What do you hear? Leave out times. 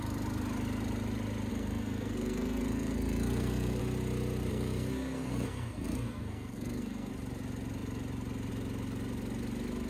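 Small boat outboard motor running steadily at low to moderate throttle, its pitch shifting slightly now and then.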